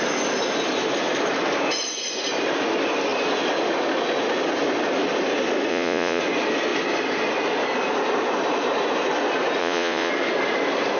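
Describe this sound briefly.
CSX freight train of hopper cars and gondolas rolling past close by: a steady, loud clatter of steel wheels over rail joints, with faint wheel squeal.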